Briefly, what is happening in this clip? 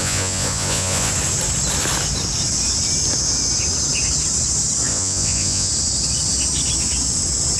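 Outdoor field ambience: a steady high-pitched hiss with a low wind rumble and faint rustles of dogs moving through grass.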